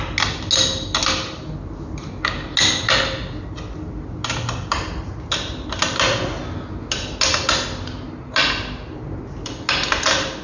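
A spanner working the carburettor mounting nuts on a Land Rover Series 2A engine as they are tightened: irregular sharp metallic clicks and taps, a few each second, some ringing briefly.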